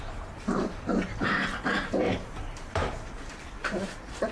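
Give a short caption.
Four-week-old German wirehaired pointer puppies making short, repeated vocal calls.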